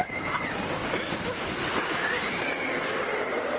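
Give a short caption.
Expedition Everest roller coaster train running along its steel track, heard loud from on board: a steady rolling rush of wheels on rail with a few brief high, gliding tones over it.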